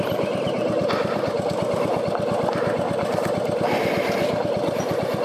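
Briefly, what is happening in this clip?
Royal Enfield Meteor 350's single-cylinder engine running steadily at low revs, with an even thump from start to finish as the motorcycle is taken slowly over the trail.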